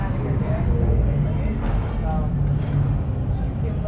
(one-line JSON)
{"title": "neoscenes: gals smoking outside Sundances", "date": "2011-07-01 22:27:00", "latitude": "34.54", "longitude": "-112.47", "altitude": "1628", "timezone": "America/Phoenix"}